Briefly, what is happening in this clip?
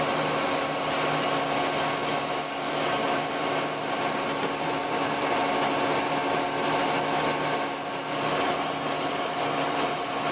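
Metal lathe running while a twist drill in a drill chuck is fed into the workpiece: a steady machine hum with a few fixed tones and cutting noise.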